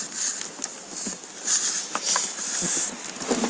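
Footsteps with rubbing and knocking handling noise on a webcam microphone as it is carried: short scuffs every half second or so and a couple of sharp clicks, one at the start and one about half a second in.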